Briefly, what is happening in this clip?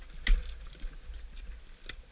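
Ice axe picks striking and biting into brittle waterfall ice in an irregular run of sharp knocks and ticks, each with a low thud.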